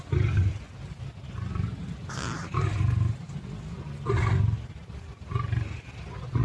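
A lion and a tiger growling at each other: low, rumbling big-cat growls in short repeated bursts, with a few harsher snarls about two and a half seconds in, four and a half seconds in and near the end.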